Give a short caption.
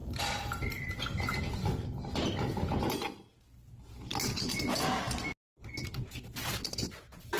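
Brass chandelier canopy, collar nut and chain clinking and rattling as the nut is unscrewed and the canopy is lowered from the ceiling. The clinks are scattered, with a thin ringing in places and two short silences.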